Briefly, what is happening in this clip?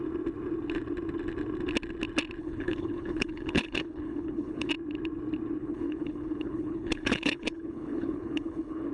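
Bicycle ride heard through a bike- or rider-mounted action camera: a steady rolling hum of wheels and wind, broken by scattered clicks and rattles as the bike goes over bumps.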